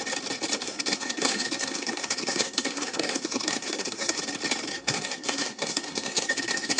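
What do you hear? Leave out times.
Craza Tide toy washing machine starting its drum spin.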